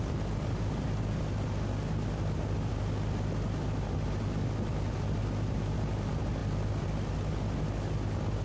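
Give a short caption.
2014 2-ton Goodman central air conditioner's outdoor condensing unit running just after start-up: a steady hum with the rush of air from the condenser fan.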